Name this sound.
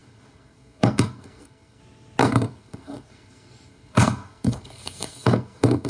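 highlighter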